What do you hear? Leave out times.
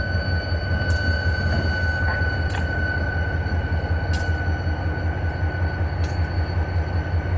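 NYSW 3618 diesel-electric locomotive running light past at close range: a steady pulsing engine throb that grows louder as it nears.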